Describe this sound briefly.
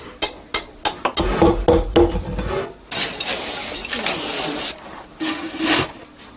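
Ceramic clinks and knocks as fired-clay saggars and their lids are handled.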